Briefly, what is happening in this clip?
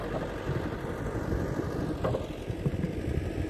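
Backhoe loader's diesel engine running as the rear bucket digs into rocky ground, with scattered knocks from stones and the bucket.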